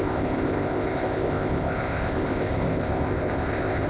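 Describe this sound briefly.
Medical helicopter's turbine engine and rotor running at a steady loud level.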